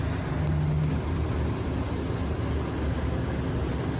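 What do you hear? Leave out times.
Road traffic on a busy city street.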